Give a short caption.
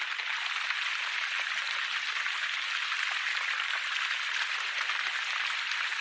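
Small forest stream splashing over rocks in little cascades: a steady, even rush of water with no low rumble.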